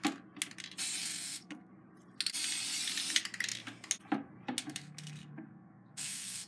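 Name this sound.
spray can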